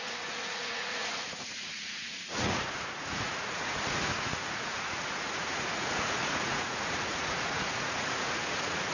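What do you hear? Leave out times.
Heat gun running on its high setting: a loud, steady rush of blown air.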